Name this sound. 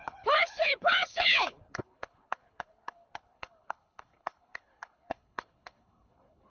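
clapping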